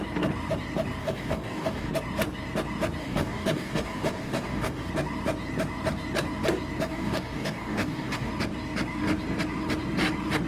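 HP Smart Tank 6001 inkjet printer printing a copy on the back of a sheet for a double-sided copy. Its mechanism clicks regularly, about four times a second, over a steady motor hum, with a louder rush as it gets going and again near the end as the printed page is fed out.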